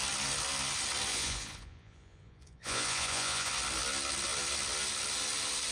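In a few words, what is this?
power tool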